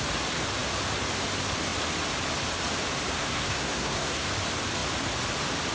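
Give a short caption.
Steady, unbroken rush of a waterfall pouring into a rock plunge pool, heard close up.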